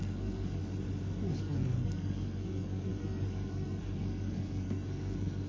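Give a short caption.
Steady low machine hum.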